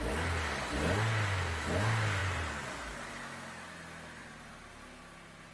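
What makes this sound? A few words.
car engine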